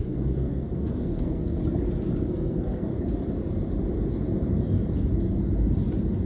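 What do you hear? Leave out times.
Low, steady rumble of a car's engine and tyres heard from inside the cabin while driving slowly.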